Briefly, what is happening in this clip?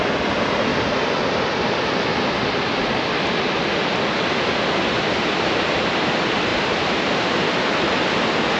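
Rushing water of a stream or waterfall, a steady even rush.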